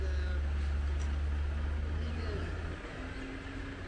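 A loud, steady low rumble that stops abruptly about three seconds in, with faint voices of people nearby.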